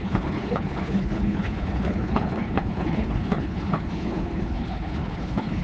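Passenger coaches of a steam-hauled train rolling past, their wheels clacking unevenly over rail joints above a steady low rumble.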